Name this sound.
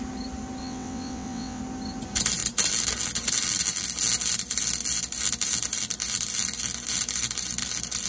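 welder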